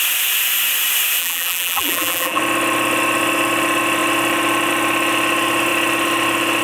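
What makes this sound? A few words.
air compressor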